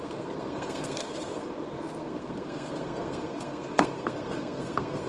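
Steady background hiss of a quiet room, with one sharp click about four seconds in and a few faint ticks after it.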